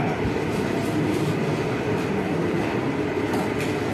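Steady low rumbling background noise with no clear voice.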